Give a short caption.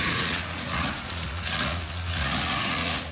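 Monster truck engines revving hard as the trucks drive up onto and over junk cars, the note rising and falling with the throttle. The sound breaks off and comes back many times in the first part.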